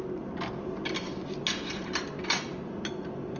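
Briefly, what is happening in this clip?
Steel tools clinking and clicking as a twisting wrench is handled and fitted onto a hot bar clamped in a leg vise.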